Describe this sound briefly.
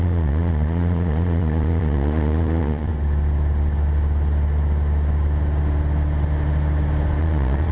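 Cessna 172N's four-cylinder Lycoming engine and propeller droning in the cabin.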